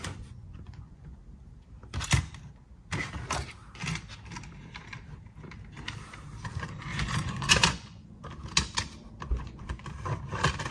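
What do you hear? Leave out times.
Hands handling a plastic toy car wash playset and a small toy car: irregular clicks, taps and light rattles of hard plastic.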